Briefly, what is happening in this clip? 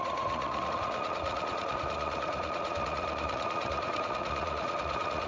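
Electric domestic sewing machine stitching a straight seam at a steady speed.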